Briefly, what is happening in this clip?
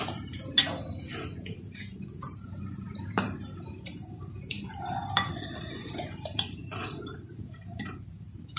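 Metal spoons and forks clinking and scraping against ceramic bowls as people eat, in scattered light taps with a few louder clinks.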